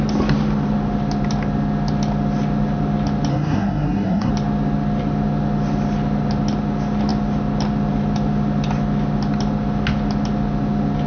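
Irregular clicks and key presses of a computer keyboard and mouse, some spaced out, some in quick pairs, over a steady low electrical hum.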